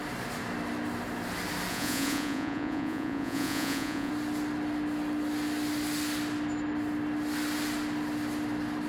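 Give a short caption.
Loud, steady machinery noise of a tanker's cargo pump room running, a constant hum with two steady low tones.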